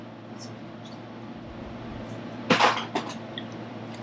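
Water poured from a plastic bottle into a metal measuring cup makes a quiet trickle. About three seconds in there is a brief, louder splash as the water goes into a stainless steel mixing bowl.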